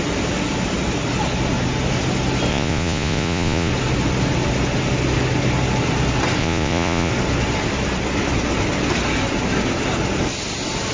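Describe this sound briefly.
Steady running noise of a jumbo-roll tissue production line's machinery, with a low steady hum underneath; the noise shifts abruptly a few times.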